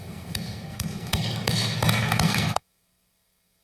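Hand clapping: about six sharp claps at roughly three a second over a faint background of applause, then the sound cuts off abruptly to dead silence a little under three seconds in.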